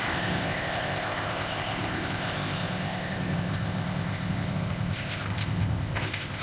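Lamborghini Runner 250 compact tractor engine running hard at full throttle as the tractor drives across grass, a steady engine note that fades near the end as it pulls away.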